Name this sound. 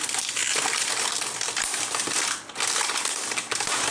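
plastic wrapper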